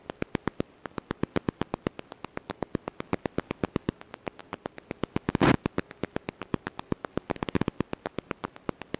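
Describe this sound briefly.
Crackling radio static on an analog FPV video link's audio.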